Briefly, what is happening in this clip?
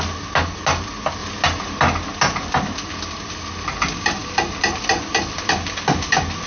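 Thick batter frying in a pan with a low steady hiss.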